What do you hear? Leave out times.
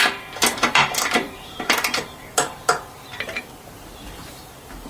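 Metal clinks, taps and rattles of painted steel parts on a restored Suffolk Super Punch cylinder mower being handled and fitted.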